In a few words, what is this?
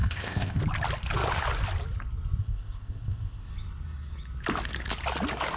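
water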